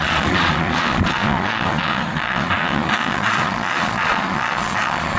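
Z152 steam crane's steam engine chuffing in a steady, even rhythm, about three exhaust beats a second.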